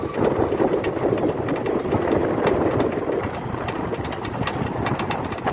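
Electric tourist cart driving along a concrete causeway: steady running and road noise, with frequent small clicks and rattles.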